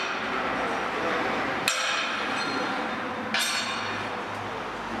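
Three sharp metal-on-metal clanks, each ringing briefly, as a steel cutting tool is knocked into a CNC wood lathe's tool holder during fitting.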